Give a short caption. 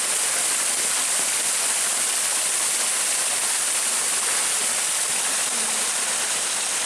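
Small spring-fed waterfall, water falling in several thin streams over a low rock ledge and splashing into a shallow pool: a steady, even rush of water.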